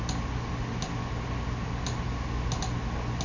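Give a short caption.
Computer mouse button clicks.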